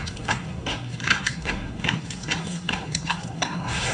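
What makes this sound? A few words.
chewing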